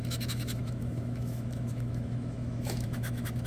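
A scratch-off lottery ticket being scratched with the tip of a pen: rapid, repeated scraping strokes over a steady low hum, with one sharper click about three seconds in.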